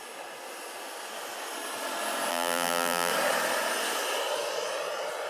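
Turbine engine and rotor of a large scale-model Eurocopter EC-120 B Colibri helicopter flying past: a steady high whine and rush of air that swells to its loudest about three seconds in, then fades.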